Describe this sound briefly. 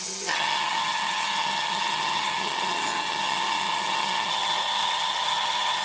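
Compressed-air spray-finishing setup running.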